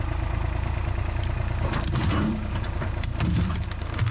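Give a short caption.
Farm tractor engine running steadily as its front loader works a pile of cut tree branches.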